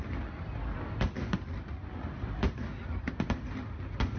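Aerial firework shells bursting in quick, irregular succession, sharp bangs several times a second at the busiest moments, over a steady low rumble.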